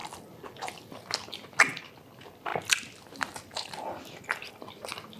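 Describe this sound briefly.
Two people eating burgers: chewing and biting.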